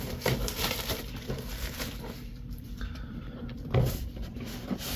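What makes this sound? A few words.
shrink wrap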